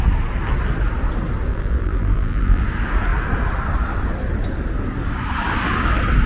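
City street traffic: a steady low rumble of vehicles, with one vehicle passing and growing louder near the end.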